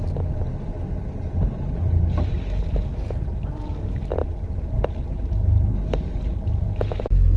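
Low wind rumble on the microphone and water washing along the hull of a sailboat under way, with a few small clicks scattered through.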